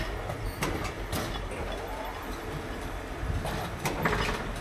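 Heavy dump truck running, a steady low engine rumble with scattered knocks and rattles, a sharp one right at the start and a cluster about four seconds in.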